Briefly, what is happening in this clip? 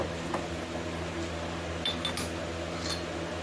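Metal lathe running with a steady motor hum, with a few light metallic clicks and clinks now and then.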